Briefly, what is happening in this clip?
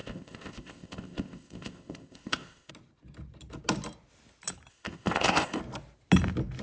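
Hand screwdriver turning a screw out of a metal cabinet-lock bracket, with a run of small metallic clicks and scrapes.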